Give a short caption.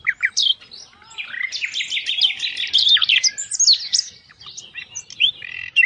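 Nightingale singing.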